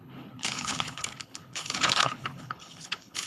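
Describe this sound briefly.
Paper pages of a notebook being turned by hand, rustling in a few bursts.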